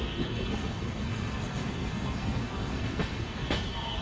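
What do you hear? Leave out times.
Passenger train running, heard from an open coach door: a steady low rumble of wheels on the rails.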